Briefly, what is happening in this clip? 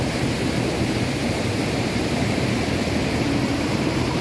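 Steady rushing roar of a mountain stream and waterfall, loud and even with no breaks.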